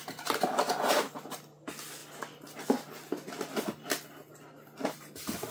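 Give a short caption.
Router box and packaging being handled and unpacked: irregular rustling, tearing and crinkling of plastic and cardboard with scattered clicks and knocks, over a faint steady hum.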